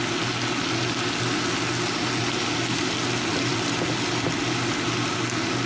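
Chow mein noodles and vegetables sizzling in a wok: a steady, fairly faint hiss over a low steady hum, with a few faint clicks.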